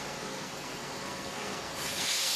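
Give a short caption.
FEMCO HL-35 slant-bed CNC lathe: a steady low machine hum.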